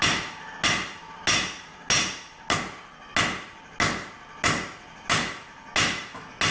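Hand hammer striking red-hot leaf-spring steel on an anvil: about twelve even blows, one every two-thirds of a second, each with a short ring. This is the final pounding that thins the edge of the blade.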